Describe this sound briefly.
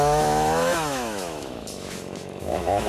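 Two-stroke petrol chainsaw with a freshly sharpened .325 chain: a few quick throttle blips.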